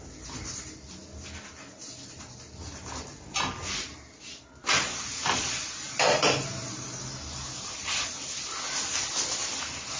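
Steel spoon knocking and scraping on an iron tawa as a paratha is flipped and oiled, with a sharp clank about four and a half seconds in and a louder one a second and a half later. After the first clank there is a faint steady hiss of the paratha frying.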